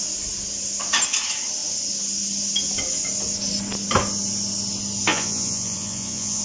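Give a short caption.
A few scattered short knocks and clinks over a steady hiss and low hum.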